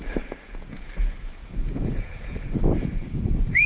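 Footsteps over stony ground, with brushing through scrub and low handling noise. Near the end there is one short, high chirp that rises in pitch.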